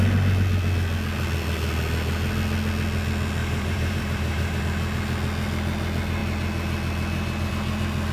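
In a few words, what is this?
truck engine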